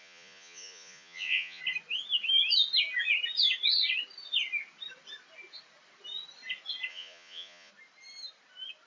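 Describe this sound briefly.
Oriental magpie-robin (kacer) singing.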